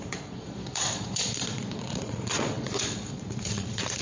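Plastic shrink-wrap seal on a phone box being cut and peeled off: irregular sharp clicks and crinkles of the thin film, with the cardboard box being handled.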